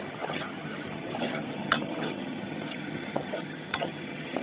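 Metal spoon stirring simmering tomato-and-pepper stew in a chipped enamel pot over a campfire, with a steady bubbling hiss. The spoon clinks sharply against the pot several times.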